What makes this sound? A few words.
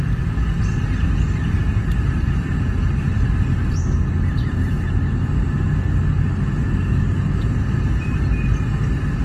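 car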